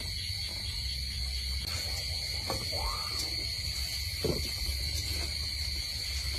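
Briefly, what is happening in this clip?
Steady high-pitched drone of insects at two pitches, with a few faint knife taps on a wooden chopping block.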